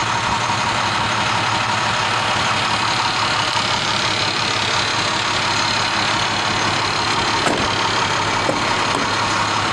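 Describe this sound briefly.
International 4300 ambulance's diesel engine idling steadily.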